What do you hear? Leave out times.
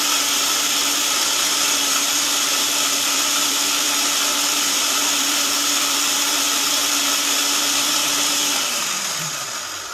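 Black & Decker food processor grinding pork rinds to a powder.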